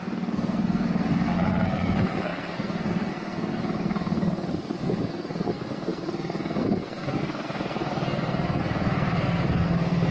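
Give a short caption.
SH-60K naval helicopter flying past: steady rotor and turbine noise.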